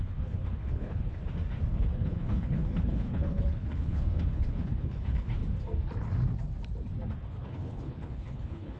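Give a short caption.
Wind buffeting the microphone of a camera on a paraglider in flight: a steady, dense low rumble.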